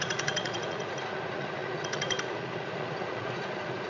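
Metal lathe running while a boring bar cuts inside a rough cast-iron casting: an interrupted cut, the tool ticking rapidly and evenly as it strikes the uneven casting surface, in a spell of about a second and a half and again briefly a little after two seconds, over the lathe's steady hum.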